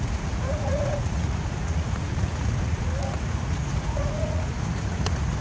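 Light rain falling on wet pavement and grass, a steady even hiss with a low rumble underneath. A few faint, short wavering tones come through, and there is a single sharp tick about four and a half seconds in.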